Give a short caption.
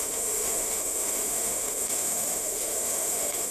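Steam hissing steadily from the safety valve of a small gas-fired copper model boiler, which has come up to pressure and is releasing.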